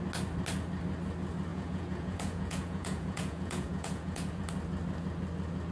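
Sharp clicks from a small pink plastic toy doctor's instrument worked by hand: two clicks, then a run of eight at about three a second. A faint steady low hum runs underneath.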